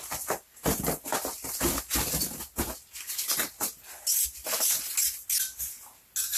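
Plaster-silica investment mould being broken away from cast glass: irregular crunching and crumbling of plaster chunks pulled off by hand. In the second half a hand tool scrapes at the mould.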